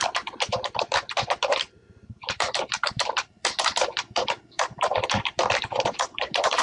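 Typing on a computer keyboard, a quick run of key clicks that stops briefly about one and a half seconds in, then carries on.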